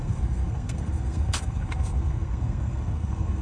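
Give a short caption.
A steady low mechanical rumble runs throughout. Over it come a few sharp clicks from hand tools on wire as wire ends are stripped for splicing.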